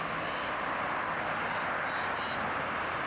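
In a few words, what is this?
jet engine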